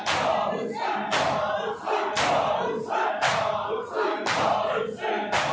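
A large crowd of bare-chested men beating their chests in unison (matam), a sharp slap about once a second, over many men's voices chanting a noha.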